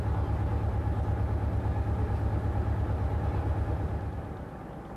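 Diesel engine of the 1948 motor tug Kent idling, a fast, steady low throb that drops away about four seconds in.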